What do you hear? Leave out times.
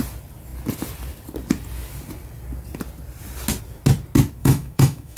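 Cardboard jigsaw puzzle pieces being handled and pressed into their tray on a table.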